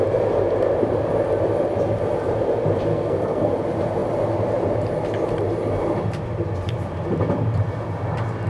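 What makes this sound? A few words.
train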